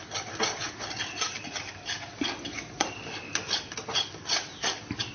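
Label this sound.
spatula in pan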